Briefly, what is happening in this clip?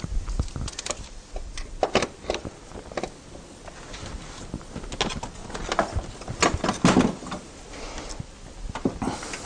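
Irregular clicks, knocks and scrapes of the oil filter housing being worked by hand down onto its locating dowel pins on the engine.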